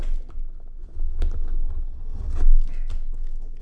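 Hands tearing open a mailed package: irregular tearing and crinkling of the packaging, with low bumps from handling it.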